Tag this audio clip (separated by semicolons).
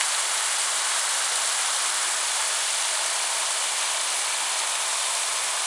hardrain; loop; ambient; Rain